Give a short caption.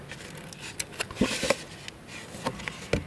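A folded cardboard instruction card being opened by hand.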